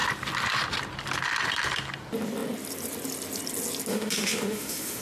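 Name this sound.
water tap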